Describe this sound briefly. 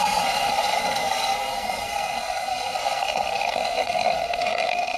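Gummy bear burning violently in molten potassium chlorate inside a borosilicate test tube: a loud rushing of gas and flame from the tube carrying a steady pitched note that sags slightly in pitch.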